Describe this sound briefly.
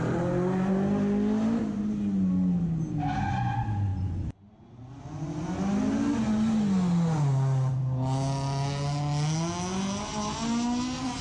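Car engine revving up and down as the car works through a cone course.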